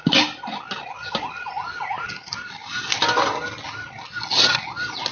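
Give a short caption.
Water pouring out of a metal pot of boiled rice through a cloth strainer onto the ground.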